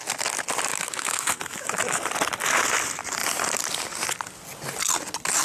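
A chip bag crinkling loudly as it is handled, in irregular crackly bursts.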